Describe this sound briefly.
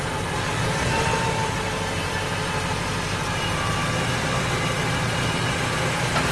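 Vehicle engine idling steadily.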